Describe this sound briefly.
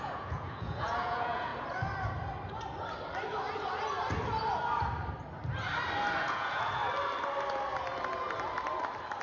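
Volleyball rally in a large gym: the ball is struck and bounces while players and spectators call out over one another, echoing in the hall.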